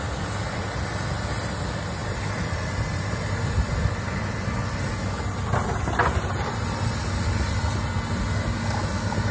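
Komatsu hydraulic excavator's diesel engine running steadily as the machine travels on its tracks. Two short sharp knocks a little past halfway.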